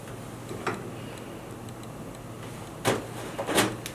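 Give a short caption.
A few short, sharp clicks and taps of small metal jewellery work: pliers and a jade pendant's metal setting knocking against a wooden bench pin. The taps are spaced irregularly.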